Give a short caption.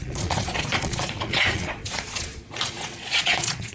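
Silicone spatula stirring chunky potato salad with mayonnaise in a plastic bowl: faint, irregular wet mixing and scraping sounds.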